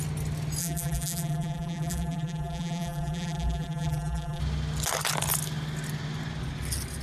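A steady low machine hum, with a short burst of sharp, metallic jingling clicks about four and a half seconds in.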